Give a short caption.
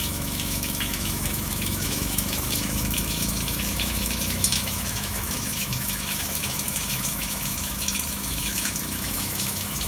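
Water running steadily into a garden fish pond, splashing on the surface.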